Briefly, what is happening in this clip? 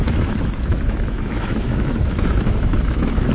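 2020 Rocky Mountain Instinct BC mountain bike descending a wet dirt trail: steady rush of wind on the microphone and tyre noise, with frequent small clicks and knocks from the bike rattling over the ground.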